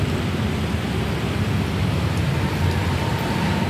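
Steady road traffic noise: a continuous low rumble of passing cars.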